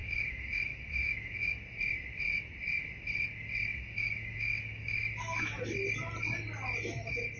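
Insect chirping steadily in a regular rhythm, a little over two high-pitched chirps a second, cricket-like.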